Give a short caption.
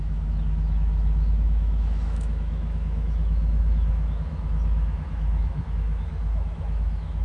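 2M62 diesel freight locomotive approaching slowly.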